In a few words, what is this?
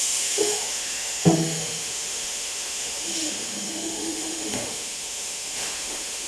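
water tap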